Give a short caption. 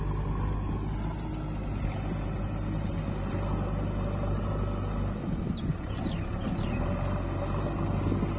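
JCB backhoe loader's diesel engine running steadily.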